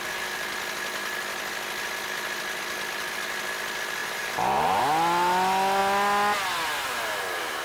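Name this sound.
chainsaw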